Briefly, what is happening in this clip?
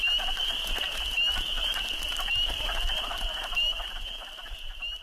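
A dense chorus of spring peepers: many short, high, upward-slurred peeps over a steady high ringing, with scattered light ticks.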